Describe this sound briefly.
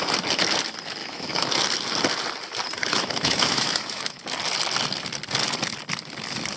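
Clear plastic shipping bags and shredded newspaper packing crinkling and rustling as hands dig through a packing box, in a continuous, uneven stream of crackles.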